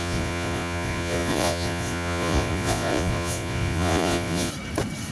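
Hoes striking and dragging loose earth into a grave: four sharp knocks at uneven intervals, the loudest about one and a half seconds in and near the end, over a quiet background.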